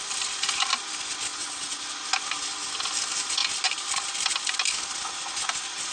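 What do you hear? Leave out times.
Plastic packaging bags crinkling and rustling while parts are unwrapped, with scattered clicks and light knocks of handled parts.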